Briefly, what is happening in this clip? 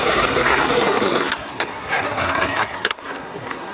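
Skateboard wheels rolling on rough asphalt.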